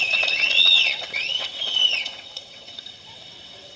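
Two human whistles from the audience, the first held steady with a wavering pitch and then sliding up and back down, the second a short rise-and-fall glide; both end about two seconds in, leaving a low background hum.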